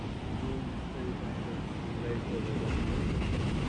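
Steady rush of wind and surf on a rough-sea day, growing a little louder near the end, with faint voices in the background.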